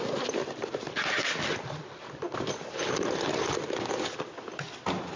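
Scuffing and rustling of a person clambering through a tight rock passage, shoes and clothing brushing on stone, with scattered sharp knocks, two of the loudest near the end.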